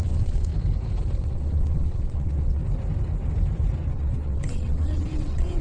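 Road and engine noise inside a moving car's cabin: a steady low rumble. Near the end a faint tone steps up in pitch and holds.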